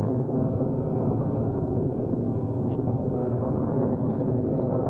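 Mitsubishi F-2 fighter's jet engine roaring through a display flight, a deep, steady rumble with little high-pitched content.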